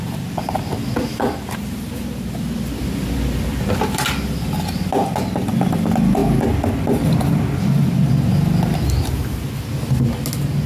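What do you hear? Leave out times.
Small hard-plastic toy doll accessories being handled.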